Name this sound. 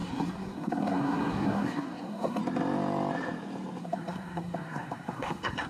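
dirt bike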